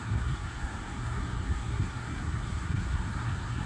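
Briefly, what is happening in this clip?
A car engine idling steadily, a low even hum with no change in speed.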